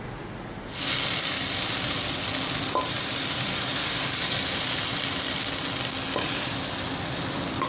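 Pork and garlic sprouts being stir-fried in a hot pan. The sizzling starts suddenly about half a second in and keeps on steadily, with a few sharp ticks of the spatula against the pan.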